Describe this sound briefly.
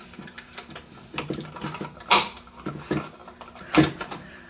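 Irregular clicks, knocks and rustling as stiff electrical wires are folded into a wall box and a plastic dimmer switch is pushed in against it.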